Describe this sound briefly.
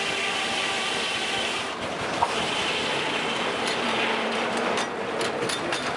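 Steam-powered sawmill running: clattering machinery.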